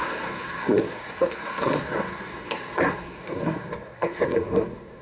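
A wooden spoon stirs chicken pieces frying in a granite-coated pot, with irregular knocks and scrapes against the pot over a steady sizzle. The sharpest knock comes about three seconds in.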